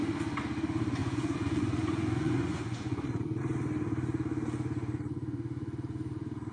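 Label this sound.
engine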